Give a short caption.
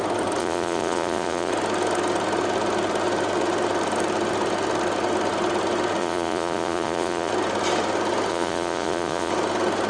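Steady mechanical hum from a running motor, several fixed tones at an unchanging speed.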